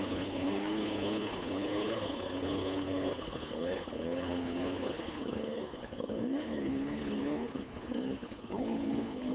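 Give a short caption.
KTM 300 two-stroke dirt bike engine revving on trail, its pitch rising and falling constantly as the throttle is worked.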